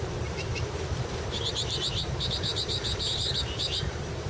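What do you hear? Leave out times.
A small songbird's rapid chattering call.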